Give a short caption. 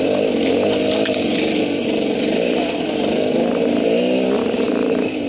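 KTM 200 EXC single-cylinder two-stroke enduro engine, its exhaust pipe trashed, revving up and down over and over as the bike is worked through tight trail.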